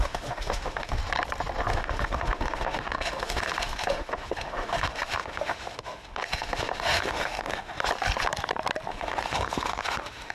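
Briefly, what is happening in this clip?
Wind and handling noise from a GoPro strapped to a running dog: rapid, irregular knocking and rustling as the camera housing jolts and rubs against the dog's fur and brushes through grass.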